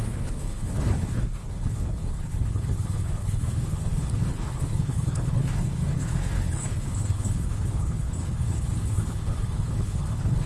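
Large adventure motorcycle engine running at low speed in a steady low rumble, heard close from the bike it is mounted on.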